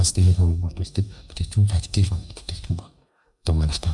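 A man speaking into a close microphone, with a brief dead-silent gap about three seconds in.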